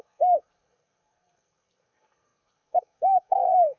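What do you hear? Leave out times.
Caged spotted dove, a decoy bird, cooing.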